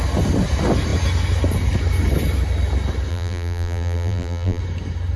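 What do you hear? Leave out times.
VIA Rail passenger coaches rolling past at speed.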